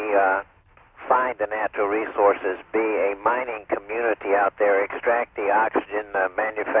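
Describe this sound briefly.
Speech only: a man talking continuously, heard through a narrow-band radio link.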